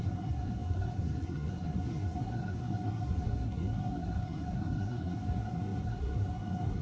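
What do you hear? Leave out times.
Twin GE90 turbofans of a Boeing 777-200LR at takeoff thrust, heard from inside the cabin: a steady, loud, deep rumble with an even, steady fan whine over it.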